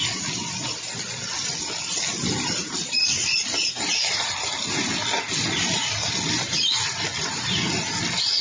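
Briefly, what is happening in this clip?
Meat and spices sizzling in an aluminium cooking pot, a steady hiss, with occasional clinks of a metal spoon against the pot.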